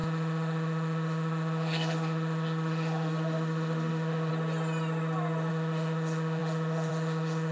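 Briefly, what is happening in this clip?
Steady electrical hum with a buzzing ladder of overtones, unchanging throughout.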